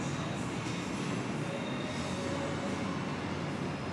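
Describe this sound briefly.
Steady, even rushing room noise with faint high whines over it and no speech.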